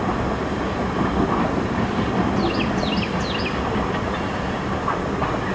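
Tank cars of a freight train rolling past, a steady rumble and rush of wheels on rail. A few short high chirps come about halfway through.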